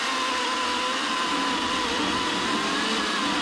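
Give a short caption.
Ryobi battery-powered chainsaw cutting through a thick log: a steady motor whine with the chain chewing through wood, its pitch dipping and wavering as the bar loads up in the cut.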